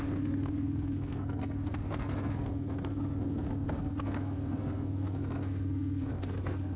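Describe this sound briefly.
2008 Kawasaki Vulcan 900 Classic's V-twin engine running at a steady cruise, with wind buffeting the camera's microphone.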